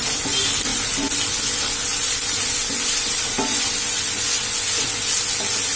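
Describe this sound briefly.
Chopped onion sizzling as it is sautéed in hot oil in a nonstick pan, stirred with a wooden spatula that scrapes and taps against the pan a few times.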